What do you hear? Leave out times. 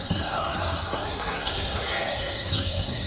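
Basketball game on a hardwood gym floor: the ball dribbled and bouncing in short repeated thuds, mixed with voices of players and spectators calling out, all echoing in a large gymnasium.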